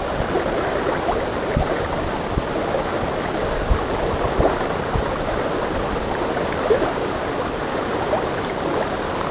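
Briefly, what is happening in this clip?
Steady rush of flowing river water.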